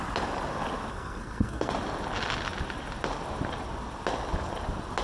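Fireworks shells bursting in the distance: a string of about seven sharp bangs, roughly one a second, with one deeper thump among them, over steady street traffic noise.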